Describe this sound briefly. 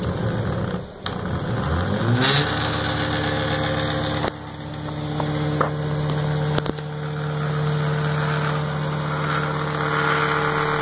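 Stepper motors of a homemade CNC router driving the machine's axes during a GRBL homing test: a few short stops and starts.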